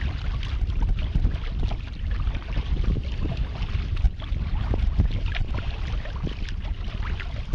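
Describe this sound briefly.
Wind buffeting the microphone, with choppy water lapping and splashing against a kayak's hull in an uneven, gusty rush.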